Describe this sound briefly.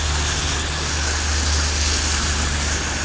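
Snowstorm wind rushing over the phone's microphone: a steady low rumble under a hiss.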